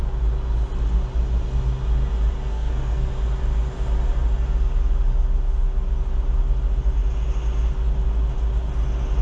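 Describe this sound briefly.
Articulated Solaris Urbino 18 city bus driving, heard from on board: a steady low rumble of engine and road noise with a constant hum.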